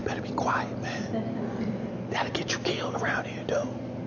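A person whispering faintly, in short breathy hisses with a few soft clicks.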